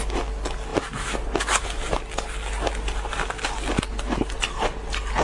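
Close-miked crunching of crushed ice being bitten and chewed, a fast uneven run of crisp crunches about three or four a second, with the metal spoon scraping and scooping the ice in the plastic bowl.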